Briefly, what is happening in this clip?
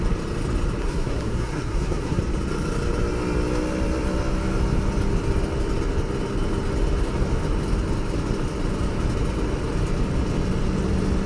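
Kawasaki Ninja 150 RR two-stroke single-cylinder engine running under way.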